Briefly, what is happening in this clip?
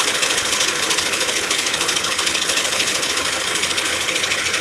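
Heavytech 6N40 mini rice mill with de-stoner and vibrating grader, belt-driven by a 3 hp motor, running through its milling demo: a steady mechanical hum with a fast, even rattle.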